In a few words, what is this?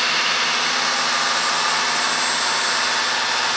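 diesel engine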